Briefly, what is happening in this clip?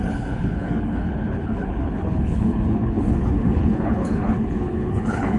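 Running sound of a JR East E231 series 1000 commuter train, heard on board: a steady rumble of wheels on the rails.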